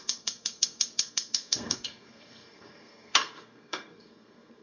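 Gas stove burner's spark igniter clicking rapidly and evenly, about seven clicks a second, stopping about two seconds in when the burner lights. Two single sharp clicks follow a little later.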